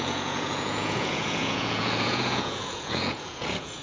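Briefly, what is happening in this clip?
Heavy off-road trial truck's engine running hard.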